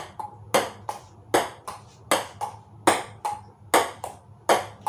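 Table tennis rally: the ball clicks off paddle and table in quick pairs, one pair about every three-quarters of a second, in a steady, even rhythm.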